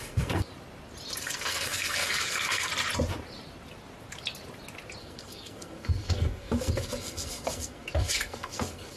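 Water poured into a stainless steel bowl, a hiss lasting about two seconds, followed by a wooden spatula stirring and scraping in the bowl with a few knocks, loosening the leftover honey and rhubarb.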